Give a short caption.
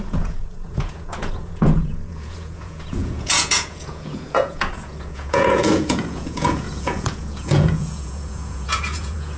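Metal spoon and utensils clinking, knocking and scraping against cooking pots, a tin can and a metal tray in an irregular series of short knocks, over a steady low hum.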